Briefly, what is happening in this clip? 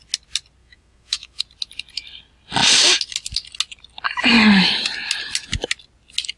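Computer keyboard keys clicking in quick irregular runs as numbers are typed on the numeric keypad.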